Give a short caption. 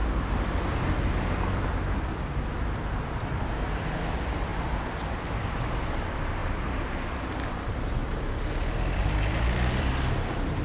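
Car driving along a street, heard through a GoPro Hero Session mounted on the outside of the windshield.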